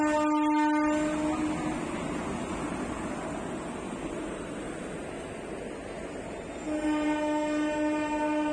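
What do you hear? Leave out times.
WAP-4 electric locomotive hauling an express train past: the steady rumble of the rolling train, with two blasts of the locomotive's single-tone air horn.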